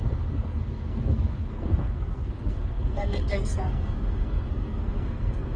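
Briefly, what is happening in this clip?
Steady low rumble of a car driving, heard from inside the cabin.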